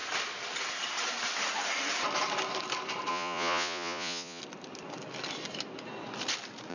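Metal wire shopping cart rattling and clattering as it is pulled free from a row of nested carts and pushed along.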